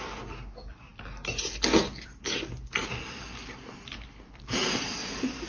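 A man chewing a mouthful of fresh pappardelle with meat sauce, breathing through his nose, with a longer breathy exhale about four and a half seconds in.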